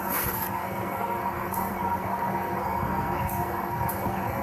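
Steady mechanical hum of an outdoor air-conditioning condenser unit. A short hiss comes about half a second in, and a few faint sharp clicks follow as a handheld lighter is worked.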